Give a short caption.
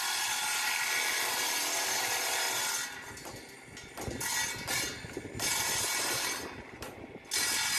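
An electric combination saw-planer woodworking machine cutting along long wooden boards as they are fed through.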